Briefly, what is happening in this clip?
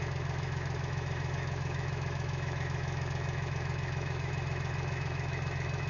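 Detroit Diesel Series 60 12.7-litre inline-six turbo diesel idling steadily on a test stand, with a low, even hum.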